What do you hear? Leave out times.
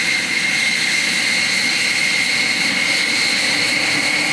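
F-4F Phantom II's General Electric J79 turbojets running on the ground after a cartridge start.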